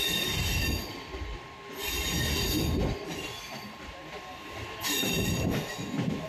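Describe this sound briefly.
A train running on the rails, heard from on board: a steady rumble of wheels on track.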